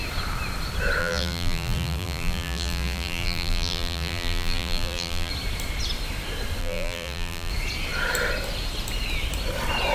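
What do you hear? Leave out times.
Steady background hiss with scattered faint, short bird chirps and a thin steady high whine.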